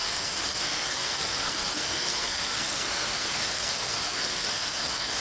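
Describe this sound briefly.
SMC ZK2 energy-saving vacuum ejector exhausting compressed air with a loud, steady hiss while its suction cup picks up a workpiece.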